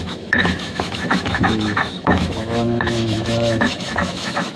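Pestle grinding a paste in a mortar (ulekan on cobek), a repeated rasping rub with a sharp knock about half a second in.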